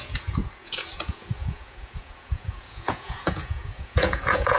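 Computer keyboard keys tapped at irregular intervals, mixed with low knocks, with a quick cluster of clicks near the end.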